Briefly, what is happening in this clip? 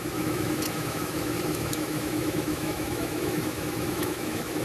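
Steady mechanical hum with a constant tone, and a few faint sharp clicks as the rocker arms of the diesel's valve train are worked by hand to check the tappet clearance.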